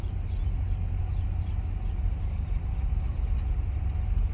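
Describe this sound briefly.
Steady low rumble of a motorboat's engine running underway, mixed with wind on the microphone.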